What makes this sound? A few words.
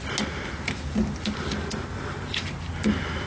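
wire connector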